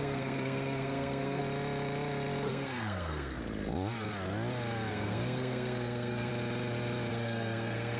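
Fortec two-stroke petrol chainsaw revved to high speed and held for about three seconds, dropping back toward idle with a quick blip, then revved and held high again for about four seconds before easing back down near the end.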